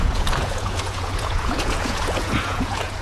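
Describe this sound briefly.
Wind buffeting the microphone over water sloshing against jetty rocks, with scattered splashes as a large hooked trout thrashes at the water's edge.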